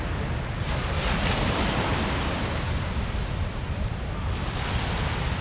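Swollen, fast-flowing floodwater on the Susquehanna River, waves washing and breaking against a gravel shore in a steady rush that swells about half a second in and again near the end. Wind rumbles on the microphone underneath.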